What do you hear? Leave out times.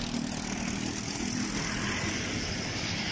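City street traffic noise.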